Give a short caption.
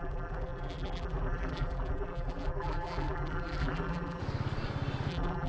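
Motorcycle engines running in slow street traffic, with short horn toots from passing vehicles sounding again and again.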